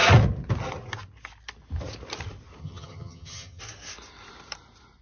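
Rubbing and scraping, loudest in one burst at the start, then a run of shorter scrapes and light clicks that die away near the end: handling and movement noise.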